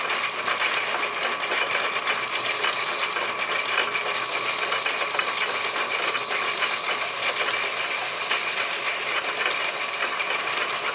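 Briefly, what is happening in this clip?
Metal lathe running and turning a cast brass piston, the tool bit cutting the brass with a steady, fast fine rattle; the cast brass keeps grabbing at the tool bit.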